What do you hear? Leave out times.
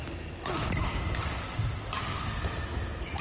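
Badminton rackets striking the shuttlecock in a fast doubles rally: about five sharp hits, the last two in quick succession, with thudding footsteps on the court.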